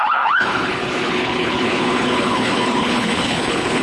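Loram rail grinder train passing close. Its warning siren wails up and down and cuts off about half a second in, giving way to a loud, steady rushing noise from the passing grinder, with a few faint steady hums in it.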